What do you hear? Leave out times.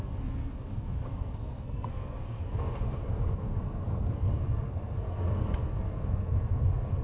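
Steady rush of riding wind on the microphone of a handlebar-mounted camera, over the low rumble of a knobby bicycle tyre rolling on asphalt.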